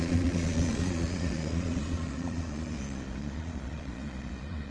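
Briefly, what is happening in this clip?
Norfolk Southern freight train rolling past at close range.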